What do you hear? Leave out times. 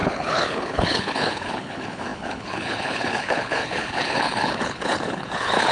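Hosim Q903 1/16-scale brushless 4WD RC truck driving: a whine from its brushless motor and drivetrain over tyre noise on wet pavement and gravel.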